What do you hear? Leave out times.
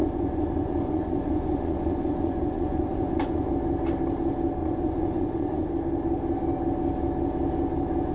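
Hastings DEMU's English Electric 4SRKT diesel engine idling steadily while the unit stands still, heard from the cab.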